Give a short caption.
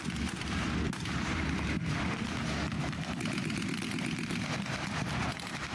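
Engines of World War II military vehicles running close by, with scattered sharp pops of blank gunfire throughout.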